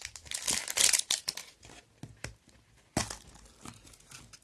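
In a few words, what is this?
plastic wrapper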